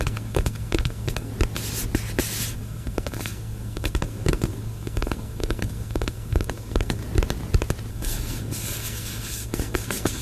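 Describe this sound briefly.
Close-miked ASMR trigger sounds: faint, rapid clicks and crackles in irregular clusters.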